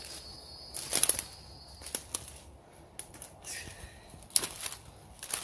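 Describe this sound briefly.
Dry leaf litter and twigs crackling and branches swishing against a person pushing on foot through dense forest undergrowth, in irregular bursts.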